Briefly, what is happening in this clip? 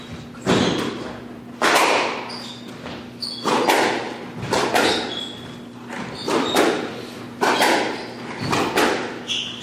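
A squash rally.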